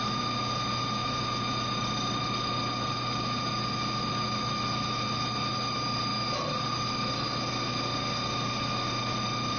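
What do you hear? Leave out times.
CNC wood lathe running with the wooden blank spinning: its inverter-driven three-phase motor gives a steady high whine over a low hum and a constant rushing noise.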